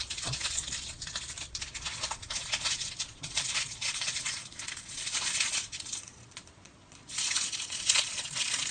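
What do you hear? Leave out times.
Packaging, likely plastic wrapping, crinkled and rustled close to the microphone. It comes in several separate bursts.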